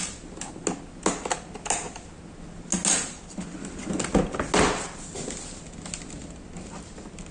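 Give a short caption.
Irregular plastic clicks, taps and knocks from hands working the underside of a ThinkPad laptop.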